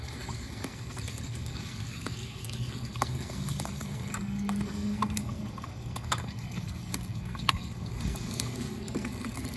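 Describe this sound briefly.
Storm runoff water pouring and trickling steadily in pooled floodwater, with scattered small drips and splashes.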